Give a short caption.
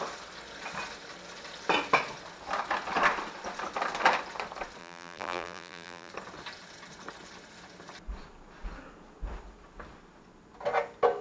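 Oil sizzling in a countertop deep fryer as breaded fish fries, mixed with the clatter and clinks of dishes, utensils and the wire fryer basket.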